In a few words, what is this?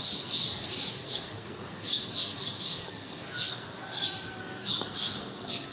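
bird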